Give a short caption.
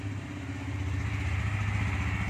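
Bajaj Pulsar N160's single-cylinder engine idling steadily, with a fast, even firing beat.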